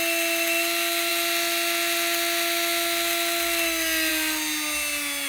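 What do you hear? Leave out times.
Small brushed DC motor from an old drill, spinning a pair of neodymium magnets inside a washing-machine drain-pump coil, running with a steady whine.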